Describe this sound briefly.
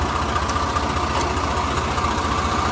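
Tractor diesel engine running steadily with a low rumble, slowly getting louder.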